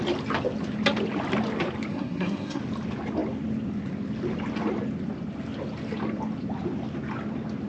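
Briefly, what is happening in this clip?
Steady low hum of a small fishing boat's engine.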